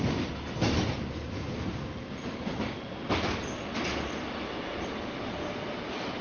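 Rusich metro train running at speed, heard from inside the car: a steady loud rumble and rushing noise, with a few sharp clacks in the first half.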